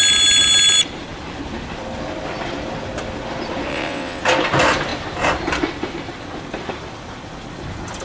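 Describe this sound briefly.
Railroad level-crossing warning signal ringing steadily.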